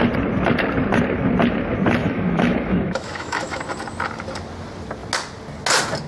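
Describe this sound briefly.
Rubber-band full-auto pencil slingshot firing in rapid bursts.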